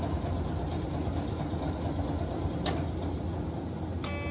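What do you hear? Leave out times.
Hiroshima Electric Railway 1900-series tram running: a steady low hum and rumble.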